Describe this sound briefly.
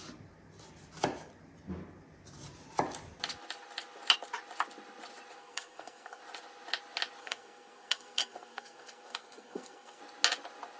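Kitchen knife cutting limes into small pieces on a wooden cutting board: a string of irregular sharp knocks as the blade strikes the board.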